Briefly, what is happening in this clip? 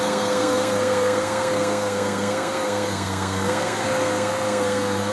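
Heavy diesel earthmoving machinery running steadily, with a high whine that wavers slightly in pitch.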